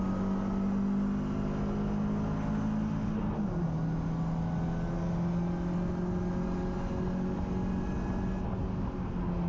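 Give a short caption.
BMW 318ti Cup race car's four-cylinder engine running hard at racing pace, the revs stepping up and down with gear changes.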